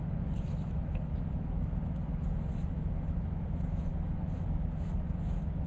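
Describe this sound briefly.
Steady low rumble of an idling engine.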